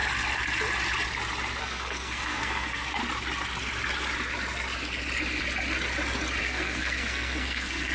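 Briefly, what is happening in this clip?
Water in a koi pond trickling and churning steadily, with a steady low hum underneath.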